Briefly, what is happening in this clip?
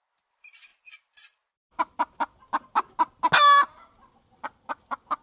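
A string of separate animal sounds.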